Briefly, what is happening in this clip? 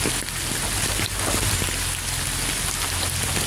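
Steady rain, with many separate close drops hitting a surface through a dense wash of falling water.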